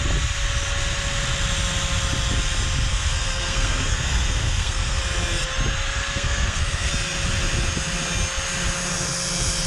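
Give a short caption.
Angle grinder spinning up.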